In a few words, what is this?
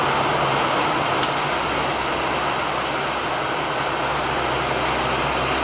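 car road noise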